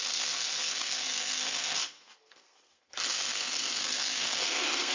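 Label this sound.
power drill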